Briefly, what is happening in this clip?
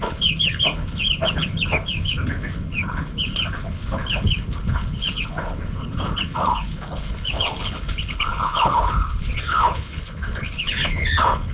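A brood of 10-day-old broiler chicks peeping.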